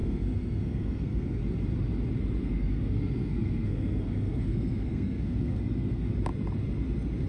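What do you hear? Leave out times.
Steady low roar inside an airliner cabin on the descent to landing: jet engines and rushing air rumbling evenly, with a faint steady high whine over it.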